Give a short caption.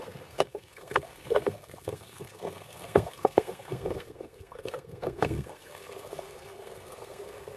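Water sloshing in an ice-fishing hole as a wooden pole and the set line tied to it are hauled out through it.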